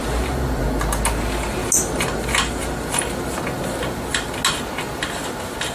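Small irregular clicks and ticks of a screwdriver turning tiny screws back into the LCD panel of a Sony PMW-EX3 camcorder, the sharpest click about two seconds in.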